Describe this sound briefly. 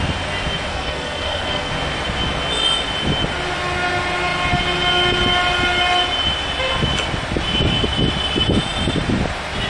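Steady background rumble of vehicle traffic, with long high-pitched squealing tones that come and go over it.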